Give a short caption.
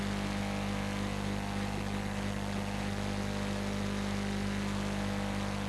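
Steady electrical mains hum with an even hiss from the sound system, with no other sound standing out.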